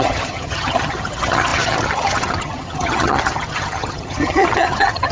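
Splashing of a swimmer's freestyle arm strokes and kicks in shallow sea water, with louder splashes near the end.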